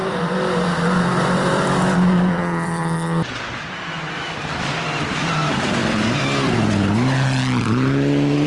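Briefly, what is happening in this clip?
Rally cars passing at speed on a gravel stage, engines revving high and dropping back as they change gear and brake, with tyre and gravel noise. Several separate passes follow one another, each cut off abruptly.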